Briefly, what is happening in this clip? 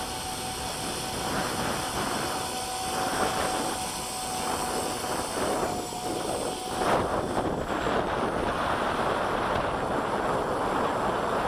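Blade 300 CFX electric RC helicopter hovering in gusty wind, its motor and rotor giving a steady whine over heavy wind noise on the microphone.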